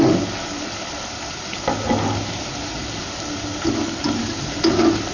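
Batter-coated boiled egg pieces sizzling steadily as they deep-fry in hot oil, with a wire mesh skimmer knocking lightly against the pan three times.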